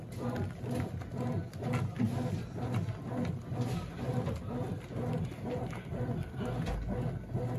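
Consul CWS12 12 kg top-load washing machine agitating a load of jeans on its jeans program: the motor hums and reverses in a steady rhythm of about two strokes a second.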